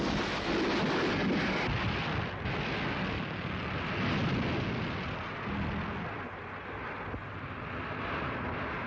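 Underwater atomic bomb blast on an old newsreel soundtrack: a sudden blast followed by a long rumbling roar, easing slightly after about six seconds.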